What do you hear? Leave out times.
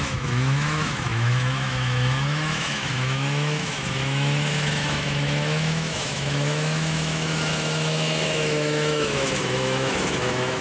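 A 1970s mini off-road tank's 400cc two-stroke engine running, its revs rising and falling again and again.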